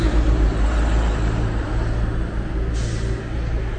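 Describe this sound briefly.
Street traffic noise: motor vehicles running nearby.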